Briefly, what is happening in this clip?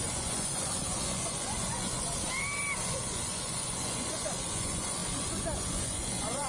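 Helicopter with its rotor turning on the ground, running as a loud, even rush with a steady high whine from the turbine. A few raised voices come through now and then.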